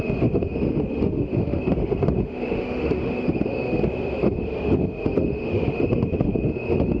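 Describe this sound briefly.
Road-speed wind buffeting a motorcycle-mounted microphone, with the BMW K1600 GTL's inline-six engine running steadily underneath while cruising. A steady high-pitched whine sits above the wind throughout.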